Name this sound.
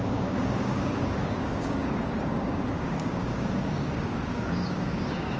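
traffic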